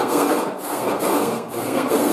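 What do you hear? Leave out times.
Hand rip saw.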